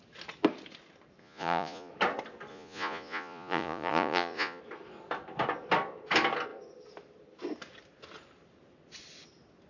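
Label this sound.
aerosol spray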